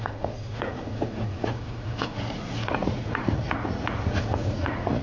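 Wooden rolling pin knocking and clicking lightly on a wooden board as a bun wrapper is rolled out and turned, a few faint irregular knocks a second, over a faint steady low hum.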